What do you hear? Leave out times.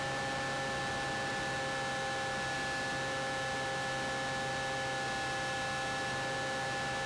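Model airplane's motor and propeller whining at a steady high pitch in flight, with wind rushing over the onboard camera.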